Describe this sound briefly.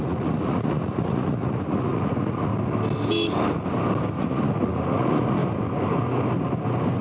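Steady road and engine noise from inside a moving vehicle on a highway.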